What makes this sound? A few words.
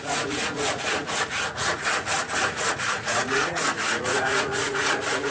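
handsaw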